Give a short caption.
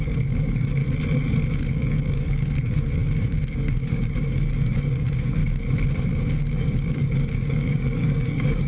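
Steady rumble of a mountain bike's tyres rolling fast over a leaf-covered dirt trail, heard close to the front wheel, mixed with wind rushing over the microphone.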